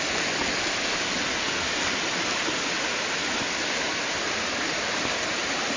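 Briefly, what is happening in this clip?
Steady rushing of water, an even hiss with no breaks.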